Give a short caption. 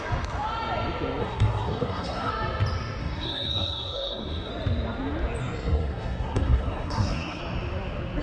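Basketball game in a gym: the ball bouncing on the court amid indistinct voices from the crowd and players, with short high sneaker squeaks now and then.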